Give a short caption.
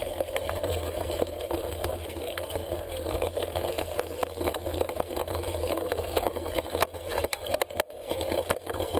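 Mountain bike riding over a rough dirt trail: the tyres rumble and the bike and camera mount rattle and clatter constantly over the bumps.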